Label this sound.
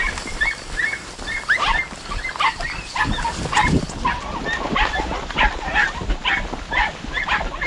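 dog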